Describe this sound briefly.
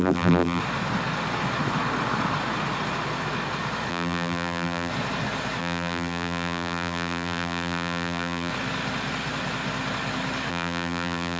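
Jet roar of a C-17 Globemaster's four turbofan engines as the aircraft lands at a distance.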